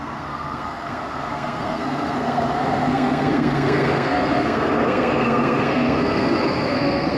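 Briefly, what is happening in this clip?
Electric articulated tram approaching and passing close by.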